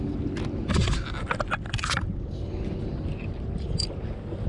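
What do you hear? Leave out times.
A boat motor running with a low, steady hum that swells and eases a little, with a few sharp clicks or knocks.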